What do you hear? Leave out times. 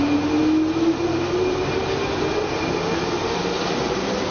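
Keihan 8000 series electric train pulling away from an underground platform.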